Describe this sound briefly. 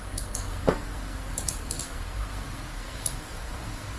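Computer mouse clicking: a few scattered sharp clicks, some in quick pairs, over a low steady hum.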